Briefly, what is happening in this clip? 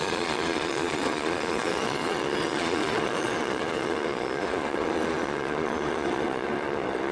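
New York City subway train running past through the station.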